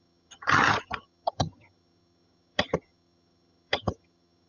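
A short rustle, then sharp clicks: a single one, followed by three quick pairs about a second apart.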